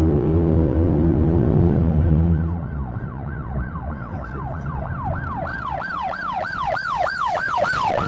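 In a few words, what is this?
siren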